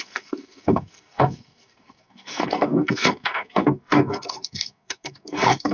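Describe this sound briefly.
Hands unwrapping and opening a trading card box: rustling of plastic wrap and cardboard, with scattered taps and knocks as the lid and the inner pack box are handled. The sounds come in irregular short bursts.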